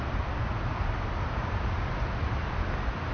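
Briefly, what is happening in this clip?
Steady rushing of fast floodwater in a rain-swollen concrete river channel, with a low rumble beneath it.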